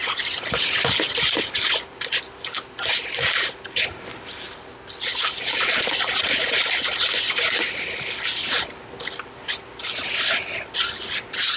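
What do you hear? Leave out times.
Silicone spatula stirring sugar, eggs and vanilla in a mixing bowl.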